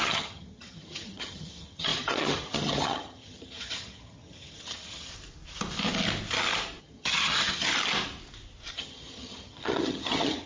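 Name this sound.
plastering trowel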